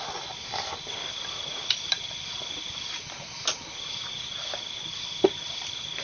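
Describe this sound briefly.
Crickets trilling in a thin, high, steady tone that breaks off and resumes in long stretches. Scattered light clicks of chopsticks against porcelain rice bowls sound over it.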